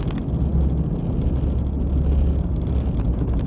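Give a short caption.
Steady in-cabin road noise of a moving car: engine and tyre rumble.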